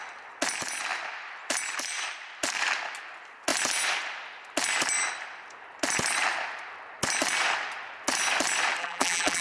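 .22 rimfire rifles from two shooters firing a rapid, irregular string of shots, about one crack a second, each trailing off over most of a second. A high thin ringing follows several of the shots.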